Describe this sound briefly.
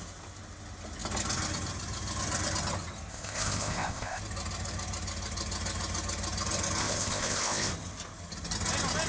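V8 engine of a Jeep Wrangler YJ running at low revs as it crawls over rock, swelling and dipping with the throttle, with people talking over it.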